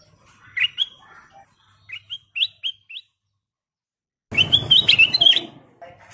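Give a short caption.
Ruby-throated bulbul (kutilang emas) singing: bursts of clear, whistled phrases with quick pitch slides, broken by pauses.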